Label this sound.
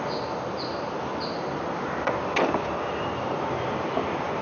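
cat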